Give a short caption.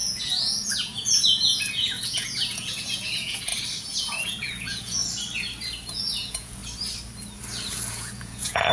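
A hand stone scraped back and forth over a wet paste on a flat stone grinding slab.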